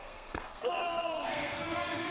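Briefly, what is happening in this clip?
Crowd of kids and riders shouting and calling out.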